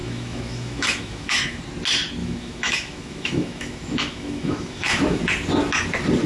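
A metal spoon clinking against a small bowl while stirring garlic into mayonnaise. It gives sharp, short clicks about twice a second, starting about half a second in and coming a little faster near the end.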